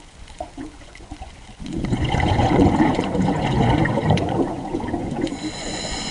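A scuba diver's exhaled breath bubbling out of the regulator, faint and muffled through the camera's underwater housing. It starts about two seconds in and stops near the end, against faint scattered clicks.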